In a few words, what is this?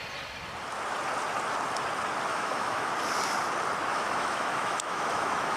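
ambient noise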